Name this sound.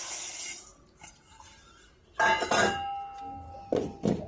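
spices, steel jar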